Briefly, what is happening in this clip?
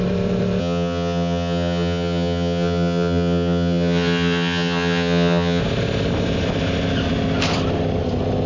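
Motorcycle engine running at road speed.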